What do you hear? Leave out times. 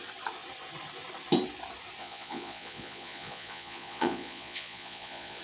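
Hot oil sizzling steadily as besan-coated potato vadas deep-fry in a steel kadhai.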